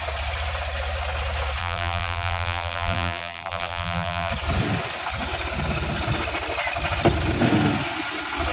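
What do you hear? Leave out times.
Sonalika DI-50 tractor's diesel engine running steadily in the field.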